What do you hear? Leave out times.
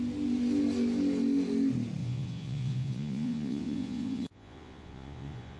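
Street traffic with a motor vehicle's engine passing close.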